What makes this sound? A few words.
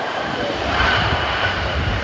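jet airliner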